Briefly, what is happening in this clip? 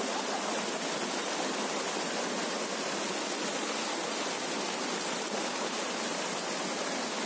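Waterfall pouring steadily: an even, unbroken rush of falling water, with almost no low rumble.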